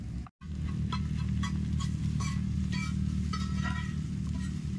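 Anda bhurji (spiced scrambled eggs) sizzling in oil on a tawa while a spatula stirs and scrapes it in repeated short strokes, over a steady low hum. The sound cuts out briefly about half a second in.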